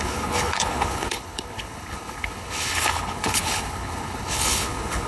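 Hands handling a plastic bait box and a fishing hook and line: a few sharp clicks, two close together about a second in and another a little past halfway, with soft rustles between.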